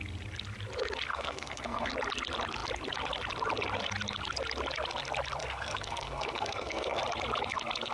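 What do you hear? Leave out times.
Water pouring from a clay jar into a metal pot, splashing and bubbling.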